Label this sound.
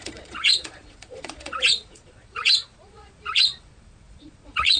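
budgerigar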